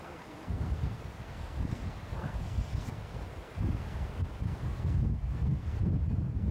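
Wind buffeting the microphone: an uneven, gusty low rumble that picks up about half a second in, is strongest in the second half and dies down just before the end.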